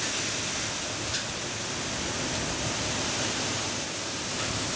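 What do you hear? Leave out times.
Heavy hailstorm: rain and hail pouring down on parked cars and pavement in a steady rush.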